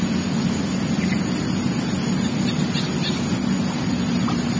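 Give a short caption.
Outdoor background: a steady low rumble and a constant thin high whine, with a few faint bird chirps.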